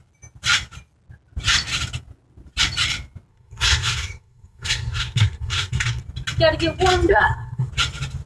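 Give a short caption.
Trampoline springs and mat sounding with each bounce.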